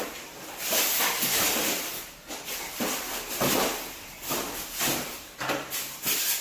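Cardboard box and packing material being handled and pulled about: irregular rustling and scraping, several bursts a second, with no steady tone.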